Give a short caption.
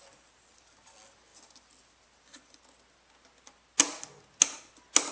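Sharp, irregular clicks and taps from hands fitting a plastic zip tie around a motorcycle's exhaust hanger and chrome muffler.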